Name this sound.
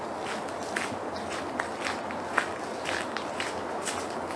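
footsteps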